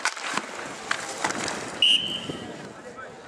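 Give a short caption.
Inline hockey play: skate wheels rolling on the rink surface, with sticks clacking and knocking.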